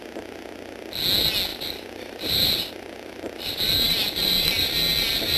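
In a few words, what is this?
electric motor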